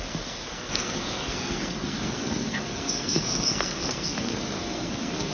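Outdoor field-edge ambience: a steady low noise with scattered faint bird chirps and a short high trill about two and a half seconds in. A soft thump comes just before the steady noise starts.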